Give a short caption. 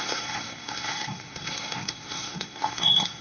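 Folded egg omelet sizzling in a nonstick frying pan while a silicone spatula nudges and scrapes it against the pan.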